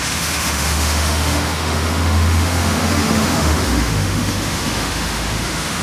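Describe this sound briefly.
A car driving past on a wet street over steady rain.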